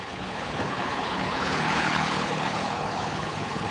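Street traffic: a steady wash of passing vehicles with a low engine drone that swells through the middle.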